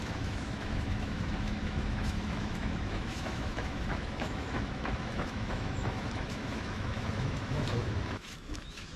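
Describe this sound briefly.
Footsteps of a person walking on stone and gravel paving, a series of short steps over outdoor background noise.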